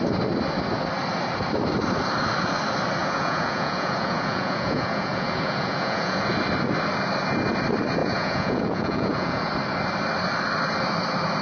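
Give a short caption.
Jet aircraft engines running steadily: an even rushing noise with a high whine, swelling a few times.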